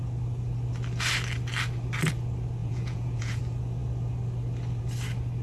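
Round-nose pliers working jewelry wire into a loop: a few faint scrapes and one sharp click about one and a half seconds in, over a steady low hum.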